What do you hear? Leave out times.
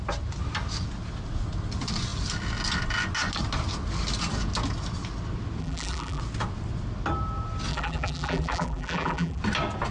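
A steel rear coil spring with an air bag inside it knocking, clicking and scraping against the suspension as it is worked back into its seat by hand: a run of irregular, sharp knocks with a few short metallic rings.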